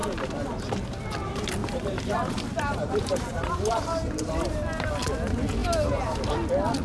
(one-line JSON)
{"title": "taormina, teatro greco", "date": "2009-10-25 16:35:00", "description": "ancient amphitheatre on a sunday afternoon", "latitude": "37.85", "longitude": "15.29", "altitude": "232", "timezone": "Europe/Berlin"}